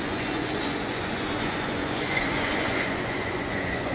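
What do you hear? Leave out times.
Airbus A300-600F freighter's twin turbofan engines on landing: a steady jet sound with whining tones that slide slowly down in pitch as it approaches and passes.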